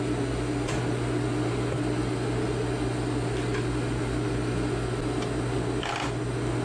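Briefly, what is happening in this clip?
Industrial overlock machine running steadily, stitching the edge of knit fabric, its motor giving a constant hum. A few brief knocks break in.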